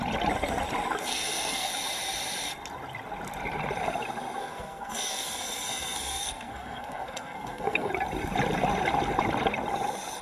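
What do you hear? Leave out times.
Scuba diver breathing underwater through a regulator.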